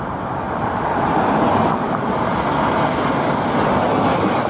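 Fire department tiller ladder truck driving past, its diesel engine and tyres making a steady rush of road noise that grows louder as it comes close.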